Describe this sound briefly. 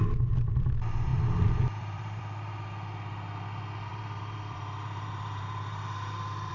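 Ford TW-25 tractor's six-cylinder turbo diesel engine running steadily under load while pulling a plough.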